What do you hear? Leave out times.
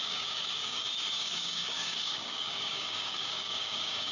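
Large sawmill band saw running steadily.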